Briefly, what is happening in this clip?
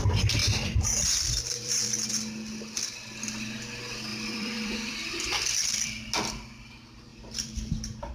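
Small engine of a utility vehicle idling with a fast, even low putter.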